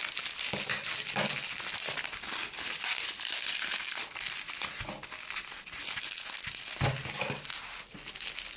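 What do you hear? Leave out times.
Plastic bubble wrap crinkling and rustling as it is cut with scissors and pulled open, with scattered sharp clicks.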